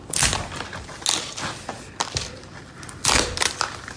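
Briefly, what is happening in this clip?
Wrapping on a 5 Surprise capsule ball crinkling and tearing as it is peeled open by hand.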